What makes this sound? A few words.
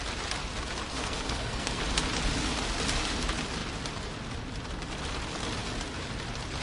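rain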